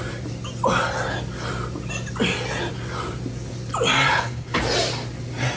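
A man's heavy, forceful breathing during push-ups: sharp gasping exhales, each dropping in pitch, about every second and a half. A steady low hum runs underneath.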